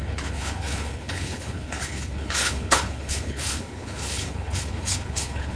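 A trowel and gloved hand scraping and rubbing white powder across glazed floor tiles, heard as a run of short scrapes with one sharper tick about two and a half seconds in. A steady low hum lies underneath.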